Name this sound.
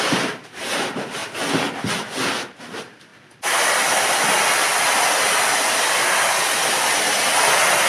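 scrub brush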